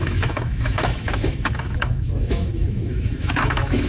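Blister-carded die-cast toy cars clicking and rustling as they are flipped through on metal peg hooks, a few sharp clicks with the loudest about three and a half seconds in, over a steady low background hum.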